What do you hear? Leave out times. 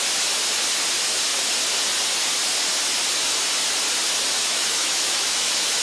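Five 440 N bipropellant liquid apogee motor engines firing together on a test stand: a steady, high hiss.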